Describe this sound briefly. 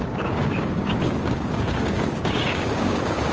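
Wind rushing over the microphone of a car moving at highway speed, mixed with steady road and tyre noise.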